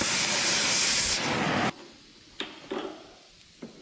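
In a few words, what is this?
cutting torch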